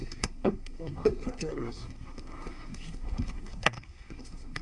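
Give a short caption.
Boat engine idling with a steady low hum.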